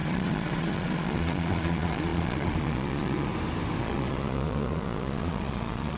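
Front-loader tractor's diesel engine running steadily with a constant low hum.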